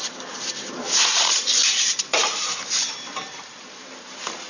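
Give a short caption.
Gloved hands working a clear plastic fluid hose into the transfer case fill port: irregular rustling and scraping with light clicks and clinks.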